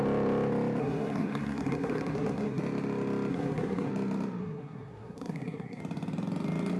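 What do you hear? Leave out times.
A 2005 Ski-Doo MXZ 800 HO snowmobile's twin-cylinder two-stroke engine catches just after a pull on the recoil starter and runs loudly. It is revved with the throttle.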